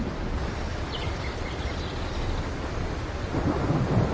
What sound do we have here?
Chuva e natureza
Som da chuva na floresta, trovões e pássaros cantando.
birds, forest, nature